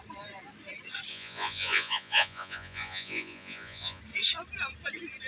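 Indistinct voices talking over the low, steady rumble of a bus engine, heard from inside the bus.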